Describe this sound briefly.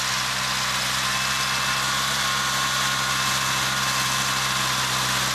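Farmall Cub tractor's small four-cylinder flathead engine running steadily under load while pulling a plow, growing louder as the tractor approaches.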